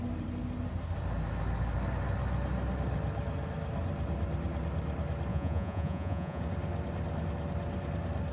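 Isuzu Erga city bus under way: a steady low engine drone with a faint whine that slowly rises in pitch as the bus gathers speed.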